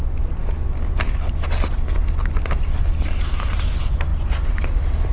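Steady low hum with scattered faint rustles and small clicks, like a paper book being handled.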